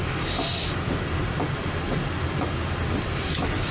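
Car interior while driving on a wet mountain road: a steady low rumble of engine and tyres, with a faint tick about once a second and a brief hiss about half a second in.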